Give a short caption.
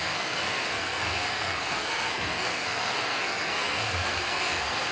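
Steady rushing background noise, even throughout, with a faint low hum that comes and goes.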